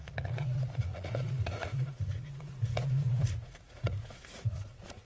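Hands working small cardboard boxes and a satin ribbon: scattered light taps, rustles and a few sharp clicks.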